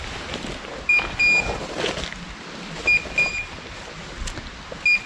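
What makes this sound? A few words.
beeper collar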